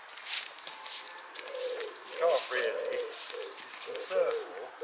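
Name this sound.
pigeon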